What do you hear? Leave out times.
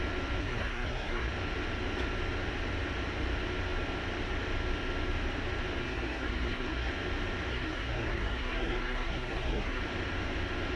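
Steady background hiss with a low rumble beneath it and a faint steady tone, unchanging throughout, with no distinct knocks or calls.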